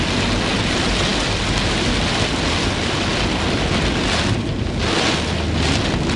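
Heavy rain hitting the roof and windscreen of a moving car, heard from inside the car as a dense, steady hiss over a low, steady rumble of the car on the road.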